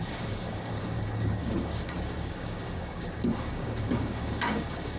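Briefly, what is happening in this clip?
Sportfishing boat's engines running steadily, a low drone.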